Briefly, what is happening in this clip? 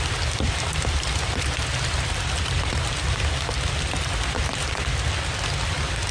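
Steady hiss of light rain falling and dripping on wet ground, broken by irregular sharp ticks.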